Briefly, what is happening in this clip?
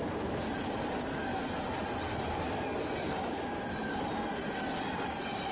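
Freight cars rolling past close by: steady wheel-on-rail noise with a wavering squeal from the wheels.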